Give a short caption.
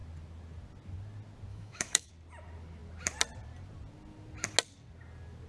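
An H&K G36C airsoft electric rifle fired one shot at a time, each a sharp crack.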